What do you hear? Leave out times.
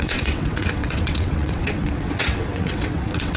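Hand-twisted salt grinder crunching Himalayan pink salt crystals: an irregular run of crisp clicks and crackles as the grinder head is turned back and forth.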